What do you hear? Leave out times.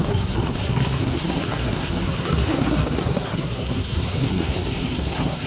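Wind buffeting a phone's microphone during a high chairlift ride: a steady, rough rushing and rumbling noise that never lets up.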